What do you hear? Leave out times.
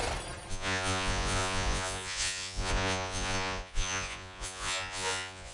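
Rapid volley of revolver gunfire: many shots in quick succession, with bullet impacts among them.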